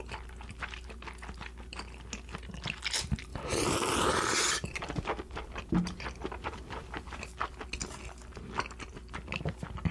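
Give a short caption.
Close-miked chewing and slurping of cold naengmyeon noodles and bulgogi beef: dense wet mouth clicks.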